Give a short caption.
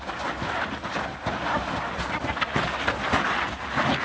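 Several people wrestling on a dirt ground: a steady scuffle of shuffling, scraping feet and clothing, broken by many short knocks and scrapes as bodies push and grab.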